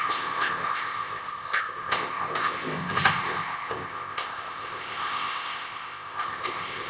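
Ice hockey skates scraping on rink ice with a few sharp clacks of sticks and puck, over a steady hum.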